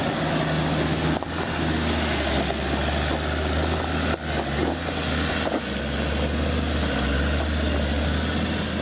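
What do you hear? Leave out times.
Land Rover Discovery II engine pulling at low revs as the vehicle crawls slowly up a steep, rocky track, getting louder as it nears.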